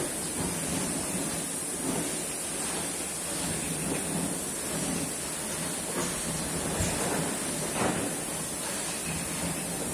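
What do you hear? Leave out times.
Automatic multi-nozzle juice filling machine running as its nozzles fill plastic bottles: a steady hiss with scattered clicks and knocks.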